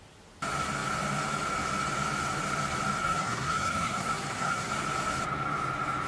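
Kettle at the boil, steam rushing from its spout as a steady hiss with a high steady tone. It starts abruptly about half a second in, and the upper hiss thins out about two-thirds of the way through.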